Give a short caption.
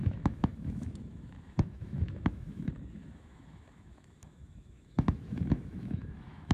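Aerial firework shells bursting: sharp bangs in quick volleys, each trailed by a low rumbling echo, coming in three or four clusters with short lulls between them.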